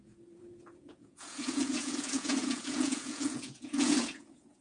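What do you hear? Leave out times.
Kitchen sink tap running into the sink.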